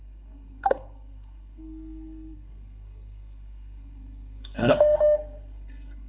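Telephone line sounds: a short falling chirp about a second in, then a steady low tone lasting under a second. Near the end a man's loud "Hello!" comes over a steady beep, as a phone call connects.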